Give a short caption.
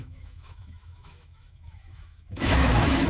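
Industrial straight-stitch sewing machine running in two short bursts while topstitching fabric.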